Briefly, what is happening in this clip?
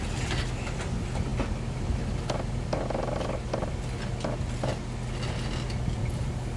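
Car engine idling steadily.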